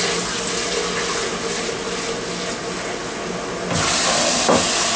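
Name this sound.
water tap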